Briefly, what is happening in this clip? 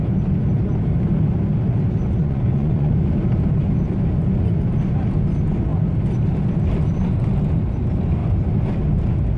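Boeing 777-300 jet engines at take-off thrust heard from inside the cabin during the take-off roll.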